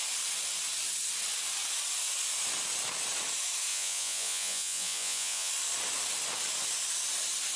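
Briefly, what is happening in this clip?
Compressed-air gravity-feed paint spray gun hissing steadily as it sprays paint onto a car body.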